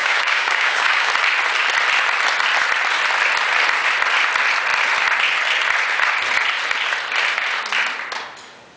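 Audience applauding, a steady crowd of many hands clapping that dies away near the end.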